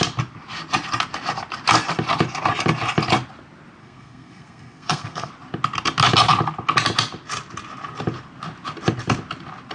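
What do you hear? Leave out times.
Small screws being driven with a hand screwdriver to fix a wire finger guard onto a plastic computer-style fan and its 3D-printed housing. Bursts of metallic clicks, rattles and scrapes come with short pauses between them.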